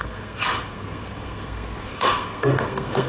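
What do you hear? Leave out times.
Carved wooden blocks knocking as they are set down and pushed together on a table.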